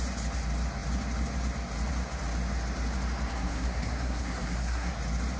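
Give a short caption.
Rear-mounted big-block V8 of a custom 1982 Pontiac Firebird running at idle through its exhaust with a steady deep rumble.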